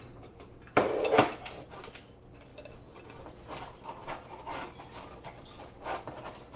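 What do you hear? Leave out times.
Glass mason jars, their plastic lids and tubing being handled and set down: scattered light clinks and taps, with a few louder knocks.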